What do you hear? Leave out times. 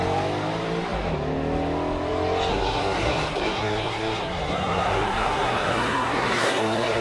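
Porsche 718 Boxster engine through a Fi Exhaust valved catback muffler and catless downpipe, revved hard again and again while standing.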